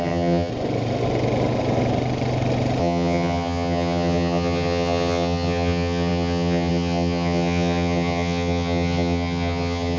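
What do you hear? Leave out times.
Yamaha Kodiak 700 ATV's single-cylinder engine running steadily while the quad is ridden along a dirt trail.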